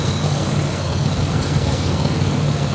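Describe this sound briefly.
Holden Commodore 3.8-litre V6 idling steadily.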